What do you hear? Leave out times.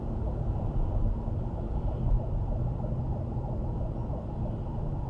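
Steady low rumble of a Mercedes-Benz W212 E-Class driving slowly in city traffic, as picked up by its dashcam.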